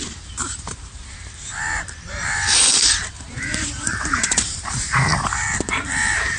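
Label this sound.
animal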